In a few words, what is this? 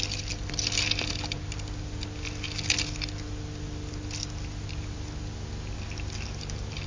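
jingling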